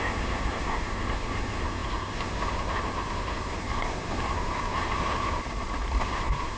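Steady wind rush on the microphone of a moving skier, with the hiss and light scraping of skis sliding over packed snow.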